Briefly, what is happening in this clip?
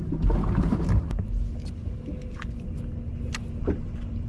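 Electric trolling motor on a bass boat humming steadily, over a low rumble of wind and water against the hull.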